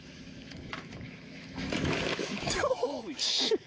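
Steady wind and water noise. About two seconds in comes a sudden splash of a fish striking the topwater lure again, followed by excited shouting.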